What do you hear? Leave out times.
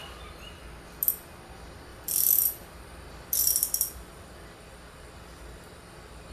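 A wrench clinking and scraping on a small steel fuel inlet fitting as a fuel filter is worked loose from it, in scattered clicks and short rasps. The filter is stuck fast, overtightened when it was fitted.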